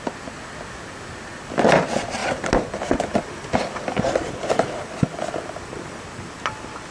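A small cardboard box handled and turned over in the hands: a burst of knocks, taps and rustling starts about one and a half seconds in and runs for a few seconds, followed by a single tick near the end.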